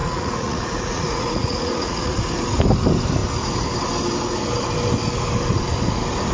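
Class 171 Turbostar diesel multiple unit moving slowly past, its diesel engines and running gear giving a steady hum, with a short knock about two and a half seconds in.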